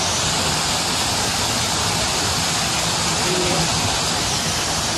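Steady rushing hiss of Buckingham Fountain's water jets spraying and falling back into the basin.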